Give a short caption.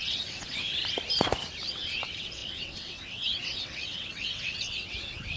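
Dense chorus of small birds chirping continuously in quick, overlapping high notes.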